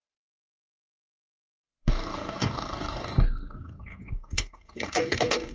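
Starting about two seconds in, a car's engine runs as its tyre rolls over gravel onto a small plastic toy monster truck. Near the end comes a quick run of sharp cracks and snaps as the plastic toy breaks under the tyre.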